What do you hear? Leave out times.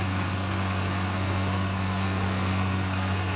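A purse-seine fishing boat's diesel engine running steadily under way: a constant, unchanging low drone.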